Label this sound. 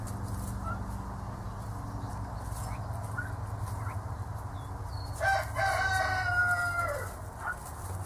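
turkey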